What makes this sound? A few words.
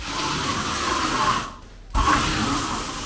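trowel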